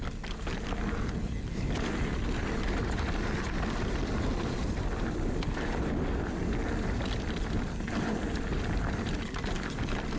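Mountain bike riding down a rough trail: steady rolling and rushing noise with frequent small rattles and knocks from the bike over the ground.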